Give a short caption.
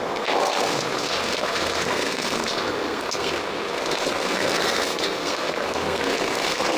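River water rushing steadily.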